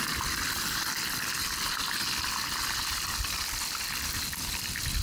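Beer-battered basa fillets deep-frying in hot oil in a cast iron skillet: a steady sizzle with scattered small crackles.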